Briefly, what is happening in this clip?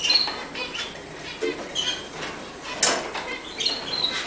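Newly hatched agate canary chick cheeping to beg while being hand-fed from a syringe.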